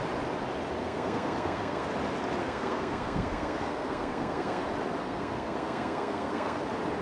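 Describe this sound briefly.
Fast river water rushing steadily over rocks, the river running high with runoff.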